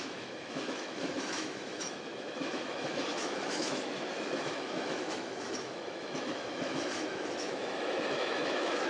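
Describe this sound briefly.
Container freight train hauled by a Siemens ES64 electric locomotive passing close by.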